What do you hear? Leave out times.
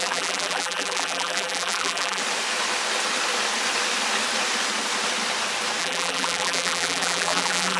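Small electric hair dryer running steadily, a rushing air noise with a faint hum.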